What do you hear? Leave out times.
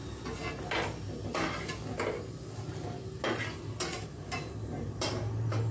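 Metal tongs and a wire strainer clinking and scraping against a frying pan as food is lifted out.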